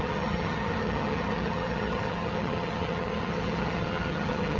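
M1 Abrams tank's gas turbine engine running steadily, a constant hum with a fixed whine over a low rumble.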